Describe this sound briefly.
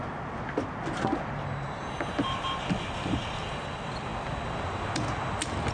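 Steady hum of road traffic.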